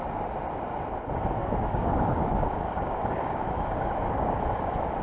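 Wind rushing over the microphone during paraglider flight: a steady, low, buffeting rumble that swells a little between one and two seconds in.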